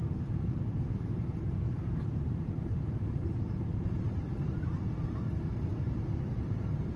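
Steady low rumble of engine and airflow noise inside the cabin of a Boeing 777-200 airliner, heard from a window seat over the wing during the descent on approach.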